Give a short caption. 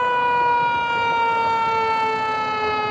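Fire truck siren wailing.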